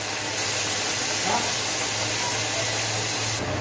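Chopped tomatoes sizzling in hot ghee in a kadhai: a steady hiss with a low hum underneath.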